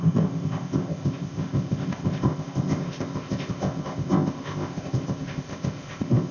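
Mouth and breath noises made into a karaoke microphone held against the lips and played through the karaoke machine's speaker: an irregular stream of crackles over a low, uneven rumble.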